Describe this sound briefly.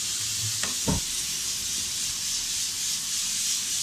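Ceramic soup spoon stirring in a china bowl of chicken broth.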